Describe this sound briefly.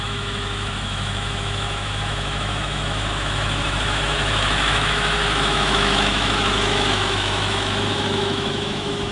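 1988 Fiat 640 tractor's four-cylinder diesel engine running steadily under load while it tows a laser land-leveling scraper.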